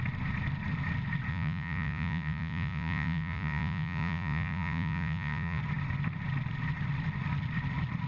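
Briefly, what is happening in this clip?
Steady loud rumble and rush of a Škoda ČSD class 475.1 steam locomotive's driving wheels and running gear at speed, heard close beside the wheels.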